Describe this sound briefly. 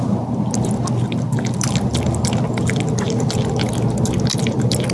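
A small dog chewing bits of ham, faint and close: a run of small wet clicks and smacks from her mouth.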